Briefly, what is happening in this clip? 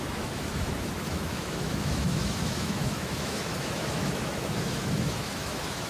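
Heavy rain falling steadily on wet concrete pavement, drops splashing.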